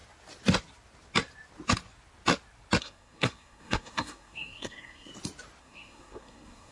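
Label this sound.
hoe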